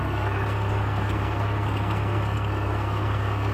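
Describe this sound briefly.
Tractor diesel engine running under way, heard from the driver's seat: a steady low engine hum whose pitch steps up and back down slightly several times as the revs change.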